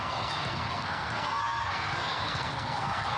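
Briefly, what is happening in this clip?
Echoing din of a large hall full of volleyball courts: steady crowd chatter with balls bouncing and shoes squeaking on the courts.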